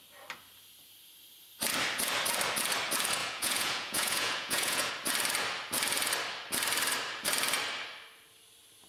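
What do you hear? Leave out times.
Air impact wrench hammering in bursts on the screw of a ball joint press, forcing a U-joint bearing cup through a Dana 44 axle yoke.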